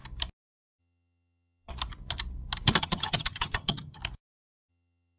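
Computer keyboard typing: rapid key clicks in two bursts, a short one ending about half a second in and a longer one from about two to nearly four and a half seconds in, with dead silence between and after.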